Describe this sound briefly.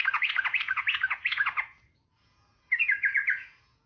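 Yellow-vented bulbul singing.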